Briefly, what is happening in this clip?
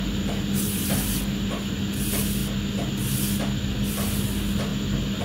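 Black thread being drawn through a coiled crochet yarn mat: about five short, soft hissing swishes as the thread slides through the yarn.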